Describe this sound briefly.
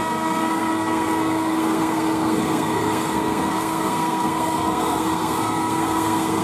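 Case IH Axial-Flow combine harvester running while cutting wheat: a steady machine hum and whine of engine and threshing gear.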